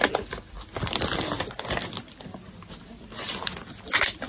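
Plastic packaging crinkling and light handling clicks as a paddle dryer's handle and brush attachment are unwrapped and handled, with a sharper crackle about four seconds in.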